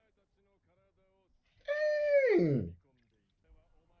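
A man's voice giving one long groan about two seconds in, sliding from high to low pitch over about a second, over faint anime dialogue.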